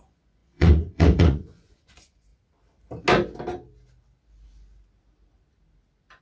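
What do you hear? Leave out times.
Knocks and clunks of a welded steel frame and bar clamps being handled and set down on a wooden workbench.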